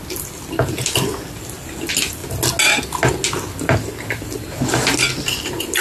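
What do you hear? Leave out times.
Close-up eating sounds: a person biting and chewing toasted bread and forkfuls of instant noodles, with a metal fork clinking and scraping on a plate.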